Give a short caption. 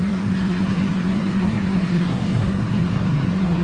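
30 kW military diesel generator set running steadily at constant speed, a loud, unchanging drone with no rise or fall, while it burns a blended natural gas and diesel fuel.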